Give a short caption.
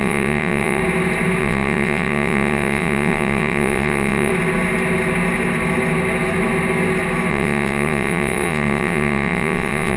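Case IH tractor's diesel engine running steadily under load as it pulls a field cultivator, heard from inside the closed cab as an even, unchanging drone.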